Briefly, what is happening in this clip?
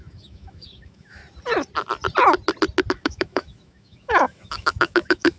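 Grey francolin (teetar) calling in three bouts.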